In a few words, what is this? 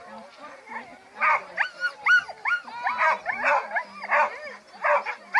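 dog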